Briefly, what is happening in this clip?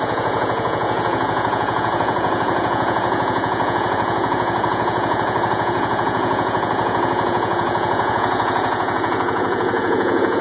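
The single-cylinder Kohler engine of a 1975 International Cub Cadet 1250 lawn tractor running steadily with a fast, even putter.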